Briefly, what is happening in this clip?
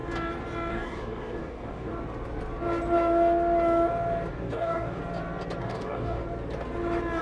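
Kubota LX2610 compact tractor's three-cylinder diesel engine running under way as heard from inside its cab, with a whine from the hydrostatic drive that comes and goes and shifts in pitch as the tractor travels. Scattered light ticks sound over it.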